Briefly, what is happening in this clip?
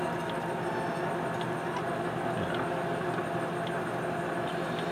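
Metal lathe running slowly in back gear, a steady gear whine and hum, while a threading tool takes a light cut inside a stainless steel part.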